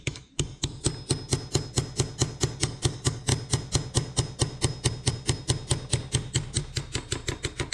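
Ball-pein hammer rapidly tapping a centre punch set in a hole of an old 7-speed bicycle freewheel's threaded ring, about six sharp metal-on-metal strikes a second with a faint ring. The taps are driving the ring round to unscrew it.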